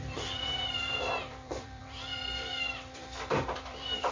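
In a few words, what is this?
animal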